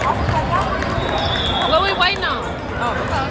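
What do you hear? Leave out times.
Basketball game on a hardwood gym court: the ball dribbling and bouncing, with short high sneaker squeaks now and then over the steady chatter and shouts of players and spectators.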